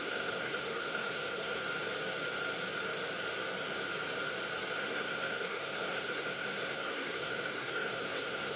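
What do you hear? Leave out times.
Electric air pump running steadily as it inflates a row of latex balloons: an even rushing hiss with a thin constant whine and no pops.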